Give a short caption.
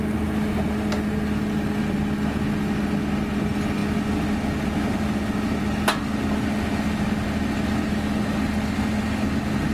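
Caterpillar 320D excavator's diesel engine running steadily as the machine drives off the back of a self-loader truck.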